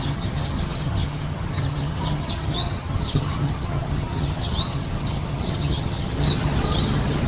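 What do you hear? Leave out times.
Outdoor town ambience: a steady rumble of traffic and wind on the microphone.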